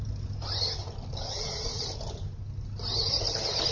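Toy RC car's small electric motor whining in bursts as it is throttled up and eased off, loudest near the end.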